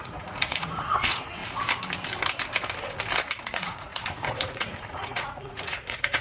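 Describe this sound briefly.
Paper flour bag being crinkled and opened by hand, with a continuous run of sharp, irregular crackles and rustles.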